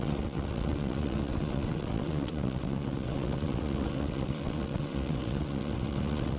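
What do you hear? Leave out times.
A motor engine running steadily, with wind buffeting the microphone.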